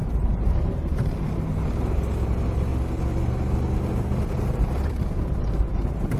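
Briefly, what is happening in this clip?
1962 Corvette's numbers-matching 300 hp 327 cubic-inch V8 accelerating.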